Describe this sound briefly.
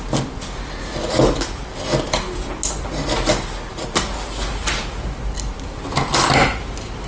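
A hand carving tool shaving and scraping a block of wood in short, irregular strokes, with a few sharper, louder cuts scattered through.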